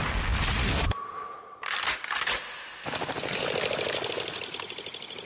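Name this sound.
gunshots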